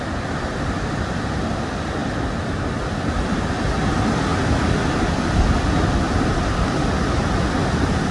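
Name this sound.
waterfall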